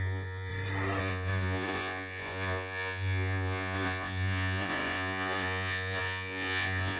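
SAB Goblin Kraken radio-controlled helicopter with a three-blade main rotor in flight: a steady low rotor drone with a faint high whine, the blade noise swelling and fading repeatedly as it manoeuvres.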